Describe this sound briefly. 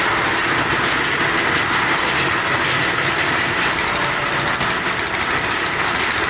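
Stationary engine of a concrete mixer running steadily at a fast, even beat, with the clatter of the mixer machinery.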